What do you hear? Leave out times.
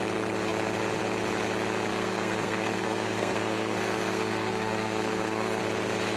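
Gyroplane's engine and propeller running steadily in flight, heard on board the aircraft.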